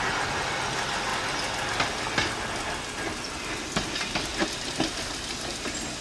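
Streetcar running along the track: a steady running noise with a scattering of sharp clicks and knocks from the wheels on the rails, mostly between about one and a half and four and a half seconds in.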